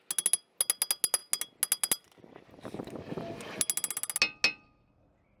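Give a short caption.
Hammer blows on a rust-seized front brake rotor, knocking it loose from the hub.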